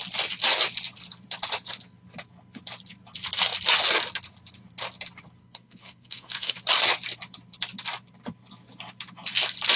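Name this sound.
card pack wrapper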